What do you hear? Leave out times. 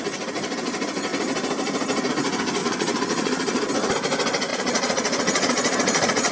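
Rail King toy train running on its plastic track: a small electric motor whirring with a fast, fine clatter of wheels and gears. It grows steadily louder as the train approaches.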